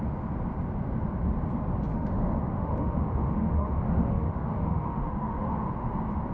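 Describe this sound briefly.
Cabin running noise of an electric rapid train at speed: a steady rumble of wheels on rail.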